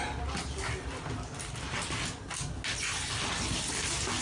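Toy poodle in an Elizabethan collar moving through a tunnel of cardboard tissue boxes on a wooden floor: scattered light ticks and scuffs, with a few sharper clicks near the middle.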